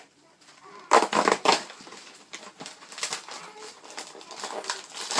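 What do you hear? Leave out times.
A cardboard candy-kit box being torn open and its packaging handled: irregular crinkling and crushing.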